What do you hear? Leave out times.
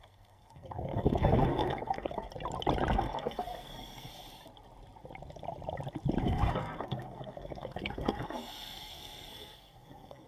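Scuba diver breathing underwater through a regulator: a short hissing inhale.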